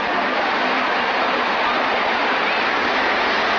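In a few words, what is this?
monster truck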